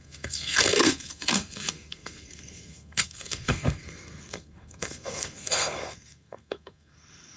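Painter's tape being pulled and torn off the roll in several short rips, then pressed down by hand onto the cutting mat.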